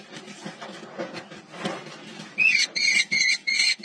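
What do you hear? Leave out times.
Kestrels calling at the nest.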